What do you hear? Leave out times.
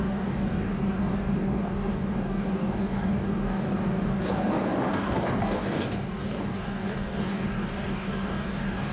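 Fendt tractor's diesel engine running steadily while its front loader works.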